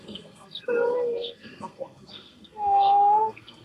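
A young puppy whimpering: two short, steady high-pitched whines, about a second in and about three seconds in, the second louder.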